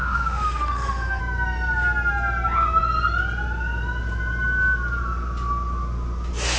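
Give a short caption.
Emergency vehicle sirens, two or more at once.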